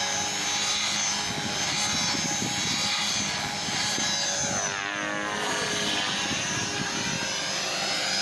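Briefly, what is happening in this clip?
Electric 450-size RC helicopter (Align T-Rex 450 Dominator) in flight: the motor and rotors give a steady whine with many overtones.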